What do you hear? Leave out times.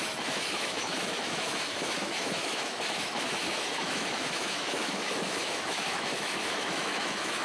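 Passenger coaches of the Upaban Express intercity train rolling past close by. The steady, loud noise of steel wheels on the rails is broken by clicking as the wheels cross rail joints.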